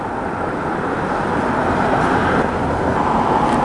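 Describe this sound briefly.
Class 60 diesel locomotive hauling a freight train as it approaches.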